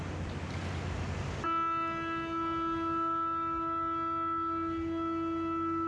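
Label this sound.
ship horn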